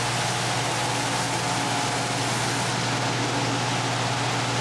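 Hardinge HLV-H toolroom lathe running under power: a steady low hum with an even whirring noise over it.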